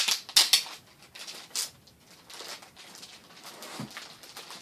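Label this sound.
packing material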